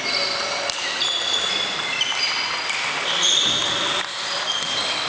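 Table tennis balls clicking off tables and bats at several tables at once: many overlapping quick ticks, each with a short high ring, echoing in a large hall.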